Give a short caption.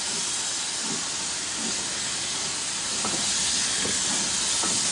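A steam-hauled heritage train pulling away from a station and gathering speed.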